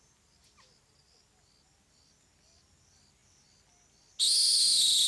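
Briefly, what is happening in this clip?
Rock hyrax screaming.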